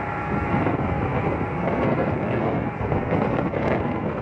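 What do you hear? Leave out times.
A vehicle driving steadily along a paved road: engine and road noise with wind buffeting the microphone.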